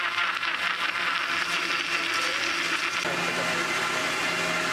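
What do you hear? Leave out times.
Electric blender running steadily, mixing a milk and ice-cream shake.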